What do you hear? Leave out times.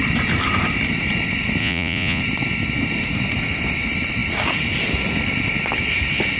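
Wood fire crackling in a metal fire pit, with a few sharp pops.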